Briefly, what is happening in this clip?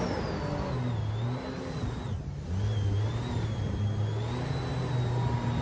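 Supercharged mini jet boat engine running hard through river rapids, its pitch rising and falling with the throttle, over rushing water and spray.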